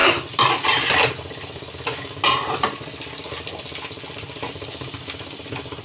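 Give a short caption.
A metal spatula scraping and knocking against a metal kadhai as chunks of potato and sem beans are stirred.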